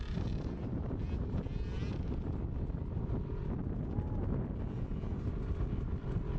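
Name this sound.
dirt bike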